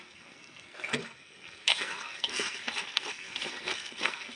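A steel plate lid clanks once as it is lifted off an iron wok, then from about two seconds in a metal spatula stirs and scrapes through cooking chicken intestines in the wok, with wet sloshing.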